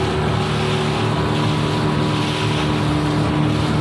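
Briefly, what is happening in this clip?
Speedboat engine running at a steady pitch while under way, with wind and the rush of water along the hull.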